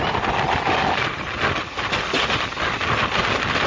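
Electric local train running along the track: a continuous rattle and clatter of wheels on the rails and the rocking carriage, heard from its open doorway.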